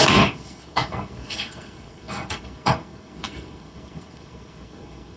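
Handling noise at a plastic instrument cluster: a short scrape or scuff right at the start, the loudest sound, then a few light plastic clicks and taps spread over the next three seconds as hands work at the gauge face.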